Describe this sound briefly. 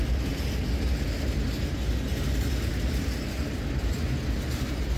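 Long freight train of open-top gondola wagons rolling past: a steady rumble of wheels on rail with the rattle of the wagons.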